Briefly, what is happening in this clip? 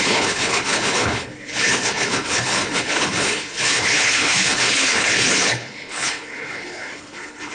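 Quick back-and-forth hand scrubbing inside a small electric countertop oven, as grime is worked off its lower edge.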